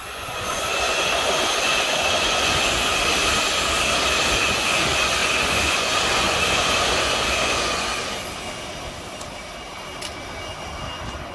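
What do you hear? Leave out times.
Washington Metro train passing close by at speed: wheel and track rumble under a steady high whine made of several held tones.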